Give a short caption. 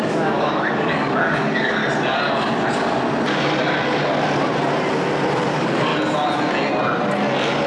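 A field of NASCAR race trucks' V8 engines running at speed on a dirt oval in a dense, continuous wash of engine noise.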